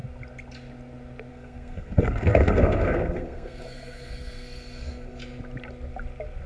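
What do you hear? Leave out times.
Underwater breathing of a scuba diver.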